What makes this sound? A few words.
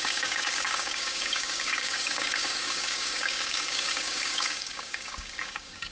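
frying food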